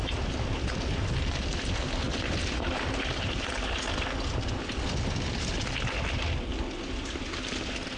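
Mountain bike descending a rocky downhill trail at speed: heavy wind rumble on the microphone over tyres rolling on dirt and rock, with scattered clicks and rattles from the bike.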